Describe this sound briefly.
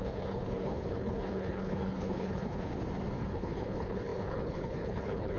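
MAN LE280B 4x4 truck driving, its diesel engine running at a steady speed with a constant drone over a rough low rumble.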